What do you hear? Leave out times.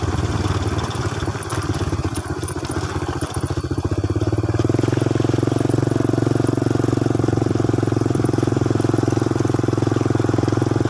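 Motorcycle engine running steadily under way on a gravel track.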